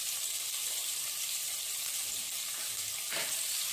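Sliced onions sizzling in hot groundnut oil and ghee in an aluminium pressure cooker, a steady frying hiss just after they go in. A short knock about three seconds in.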